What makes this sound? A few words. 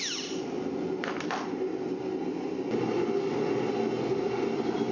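hammer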